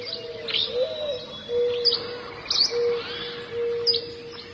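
Birds chirping: short, sharp high notes repeated every second or so, over a lower held note that comes and goes.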